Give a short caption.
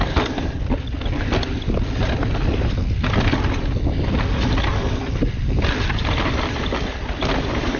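Mountain bike (Specialized Enduro Comp) descending a dirt trail at speed: steady tyre rumble and wind noise on the GoPro microphone, with frequent clattering knocks from the bike over bumps.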